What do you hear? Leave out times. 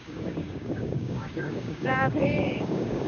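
Wind blowing across the microphone in a steady low rush.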